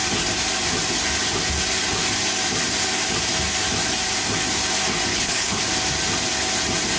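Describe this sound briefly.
Front-loading washing machine in its wash cycle: the drum turns with a steady motor hum and water sloshing, while the sandals in the load knock against the drum.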